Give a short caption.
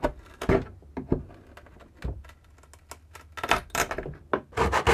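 Chisel cutting the old wooden reinforcements off the inside of a cello's ribs: scattered sharp clicks and cracks as they come away.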